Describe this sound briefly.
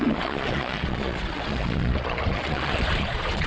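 Kayak paddle strokes splashing through river water, with wind buffeting the microphone.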